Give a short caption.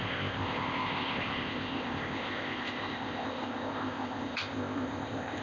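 Metal lathe running while a PTFE rod is turned, its motor and gearing giving a steady low hum over a broad mechanical noise.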